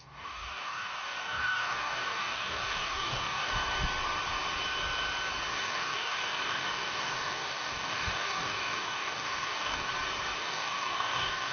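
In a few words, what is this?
hair dryer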